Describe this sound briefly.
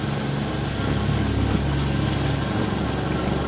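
A Royal Enfield Classic 350's single-cylinder engine running at a steady, low engine speed.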